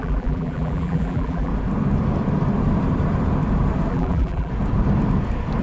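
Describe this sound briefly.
Nissan Primera driving along a road.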